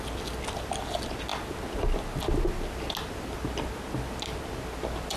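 Close-up mouth sounds of a man chewing a bite of grilled cheese sandwich dipped in tomato sauce, quiet, with a few faint, short clicks scattered through.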